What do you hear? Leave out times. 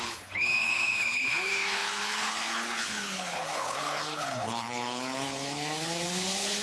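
Opel Astra rally car's engine revving hard, its pitch rising and falling through gear changes.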